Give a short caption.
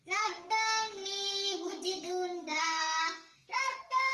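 A young girl singing unaccompanied, in phrases of long held notes with short breaks between them.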